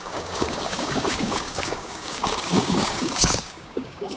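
Hooked sockeye salmon splashing and thrashing at the surface close to the bank, a run of irregular splashes over the rush of moving river water, with one louder splash about three and a half seconds in.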